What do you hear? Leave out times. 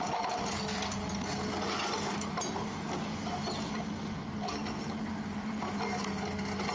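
Hitachi Zaxis 210F excavator's diesel engine running at a steady pitch while the boom moves its raised hydraulic breaker into position.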